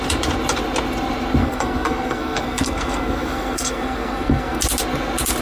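Clicking of the rotary range-switch knobs on an AVO Model 7 multimeter being turned through their positions: a quick run of clicks at first, then single clicks, and a few louder clicks near the end.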